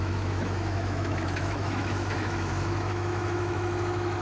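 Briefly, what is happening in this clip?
Diesel engine of a JCB tracked excavator running steadily while its arm and bucket work.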